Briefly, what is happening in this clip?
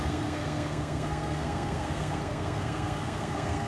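Claas Avero 240 combine harvester running steadily while harvesting oats: the diesel engine and threshing machinery drone as the machine drives past with its header cutting.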